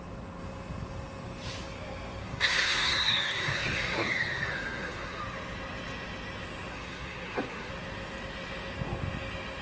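JNR Class C62 No. 2 steam locomotive letting off a sudden loud burst of steam hiss about two and a half seconds in. A whistling tone slides down in pitch as the burst eases over the next few seconds, then a steady lower hiss with a few light clanks.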